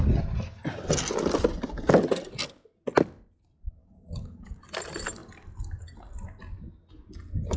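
Fishing lures and tackle clattering and rattling as a tackle box is rummaged through, with a sharp click about two and a half seconds in.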